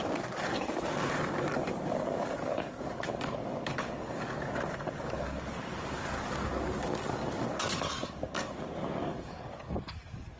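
Skateboard wheels rolling over rough asphalt, a steady gritty rumble, broken by several sharp clacks of the board's deck and tail striking the ground.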